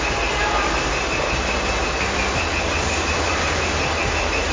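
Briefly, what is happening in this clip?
A steady low hum with a thin, faintly pulsing high whine over a constant background hiss.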